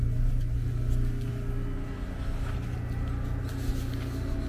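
Steady low hum of a Westerbeke 7.2 kW carburetted gasoline generator running at its constant 3,600 RPM, heard from inside the boat's cabin together with the air conditioner it is powering. The hum eases a little about one and a half seconds in.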